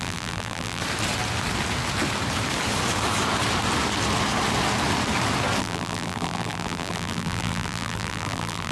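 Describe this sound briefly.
Steady rain falling on pavement and other hard surfaces, an even hiss of many drops.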